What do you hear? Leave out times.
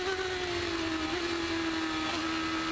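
Formula 1000 race car's 1000cc motorcycle engine running hard at high revs, its pitch stepping briefly at several points as the gears change.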